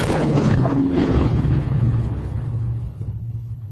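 A large test explosion set off in a steel test enclosure: a sudden blast, then a long low rumble that slowly dies away.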